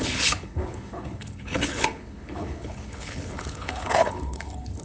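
Small steel trowel scraping and smearing wet neat cement paste over the back of a granite tile in short strokes, then scooping more paste from a bucket about four seconds in. A sharp knock of the trowel right at the start is the loudest sound.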